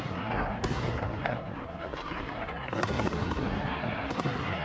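Fireworks salute shells bursting in the sky: a rapid run of booms and sharp cracks over a continuous rumble, with one sharp report about a second in and a cluster of cracks from about three seconds in.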